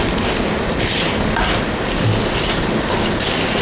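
Wooden spatula stirring and scraping khoya (mawa) around a frying pan, with a quiet sizzle of it roasting in ghee. The khoya is being roasted until light brown.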